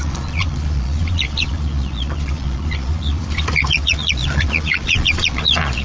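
Young chickens calling close by: short, high peeps and chirps, scattered at first, then coming quickly one after another through the second half.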